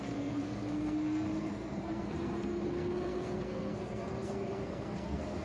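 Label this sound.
subway train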